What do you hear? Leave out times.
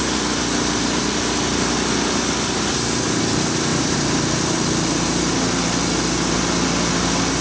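Logmaster LM1 bandsaw mill running steadily at full cut, its band blade sawing lengthwise through a pine cant to split off boards.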